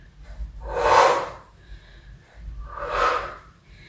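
A woman breathing out hard twice, about two seconds apart: the effort breaths of someone doing weighted lunges.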